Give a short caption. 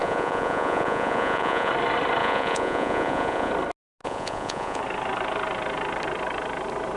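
Helicopter hovering at a distance: a steady engine and rotor drone with a few faint clicks.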